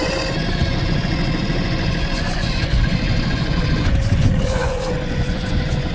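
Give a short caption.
Losi Night Crawler RC rock crawler's electric motor and geared drivetrain whining steadily as the truck crawls over rocks, over a low rough rumble.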